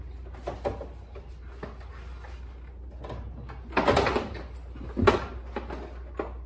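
Handling noises as a ductless mini split indoor unit is picked up: scattered light knocks, a brief scraping rustle about three and a half seconds in and a sharp knock just after it.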